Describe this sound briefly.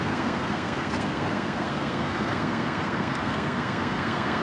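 City street traffic: cars passing close by one after another, their tyre and engine noise swelling and fading over a steady background hum of traffic.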